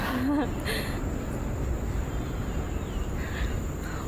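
Steady low rumble on a handheld phone's microphone while climbing stairs, with a short vocal sound rising in pitch in the first second, the loudest moment, and a light click just after.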